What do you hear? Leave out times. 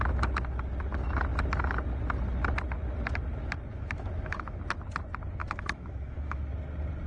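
Boat's outboard motor running under way.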